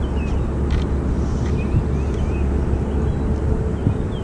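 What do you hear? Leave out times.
Wind buffeting an action camera's microphone: a steady low rumble.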